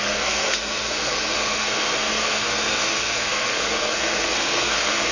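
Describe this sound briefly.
Steady rush of blown air drying a chip carrier after its IPA rinse, with a faint low hum under it.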